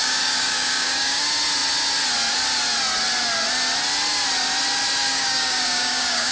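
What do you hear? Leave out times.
Brushless motors and propellers of a GEPRC Cinelog 35, a 3.5-inch ducted cinewhoop FPV drone, whining loudly in flight, heard up close from on board. The pitch wavers up and down with the throttle.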